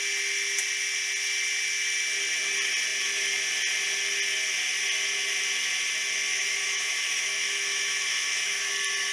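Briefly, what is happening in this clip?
A milling machine running.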